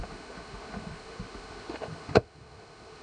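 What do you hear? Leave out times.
Footsteps and handling knocks from walking a dirt forest trail with a handheld camera, irregular.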